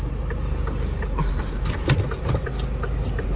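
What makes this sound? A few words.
car horn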